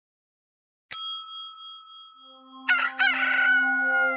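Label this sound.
rooster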